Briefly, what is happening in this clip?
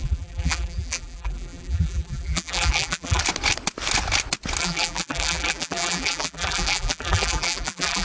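A Henry lever-action .22 carbine fired in rapid succession, sharp small-calibre cracks mixed with the metallic clack of the lever being worked between shots. A couple of single clicks come first.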